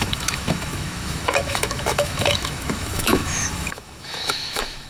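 Metal pick tools clicking and scraping against the plastic clip fittings of a PCV valve hose as they are pried open, with one sharper click about three seconds in. A low steady hum underneath stops suddenly about four seconds in.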